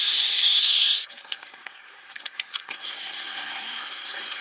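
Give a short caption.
Scuba diver breathing on an open-circuit regulator: a softer hiss of inhalation that swells between breaths.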